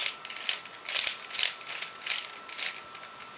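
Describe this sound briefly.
Plastic 3x3 Rubik's cube layers being turned quickly by hand.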